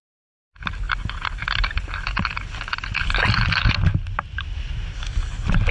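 Wind buffeting an action camera's microphone, with sand scraping and knocking against the camera as a person tumbles down a sand dune. It begins about a second in, after a moment of silence.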